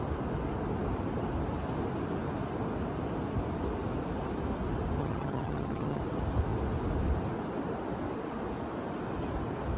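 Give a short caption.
Ocean surf breaking on the beach.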